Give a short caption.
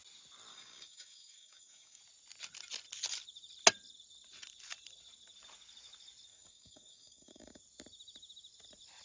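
Sharp metal clicks as the small folding 笑's wood stove is fitted together.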